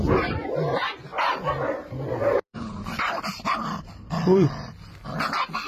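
Rottweiler puppy barking in quick, repeated barks, broken by a sudden gap of a fraction of a second about halfway through.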